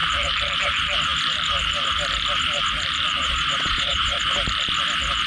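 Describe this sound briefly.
A dense chorus of frogs calling after rain: many overlapping croaks and rapid pulsed calls at several pitches, with a fast high trill above them, unbroken throughout.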